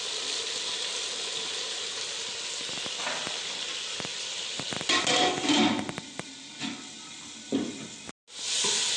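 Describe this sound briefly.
Fish pieces frying and sizzling in a pot over a wood fire.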